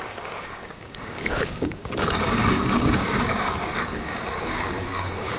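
Spinning reel being cranked to retrieve a lure: a steady mechanical whirr from about one and a half seconds in, after a few clicks and knocks.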